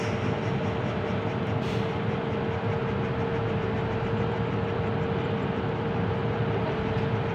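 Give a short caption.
Loaded dump truck's diesel engine running steadily with a constant whine, while the truck is stuck in soft dirt.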